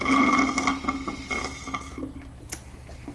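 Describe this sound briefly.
Loud slurps from a plastic cup, five of them.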